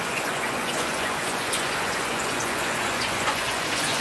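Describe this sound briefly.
Steady rain falling: an even hiss with scattered sharp taps of drops hitting surfaces.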